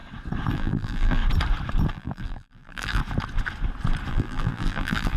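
A running Gordon Setter's paws thudding and splashing on wet sand and shallow water, heard through a camera on its collar as a rhythmic run of knocks and thuds.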